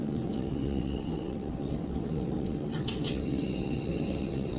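Paper masking tape being pulled and wrapped around wire joints, giving two high-pitched squeaks, one short near the start and a longer one in the second half, over a steady low hum.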